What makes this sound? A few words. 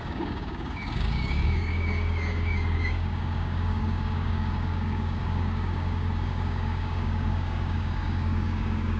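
diesel engine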